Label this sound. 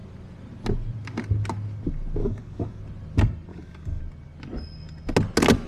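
car door trim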